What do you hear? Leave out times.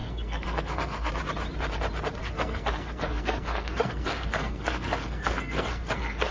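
Brush scrubbing and dabbing bitumen paint into the pits of a wet asphalt driveway.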